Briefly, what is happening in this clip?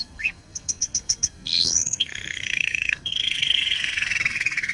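Domestic canary singing phrases of rolling trills and quick rising notes, separated by short pauses.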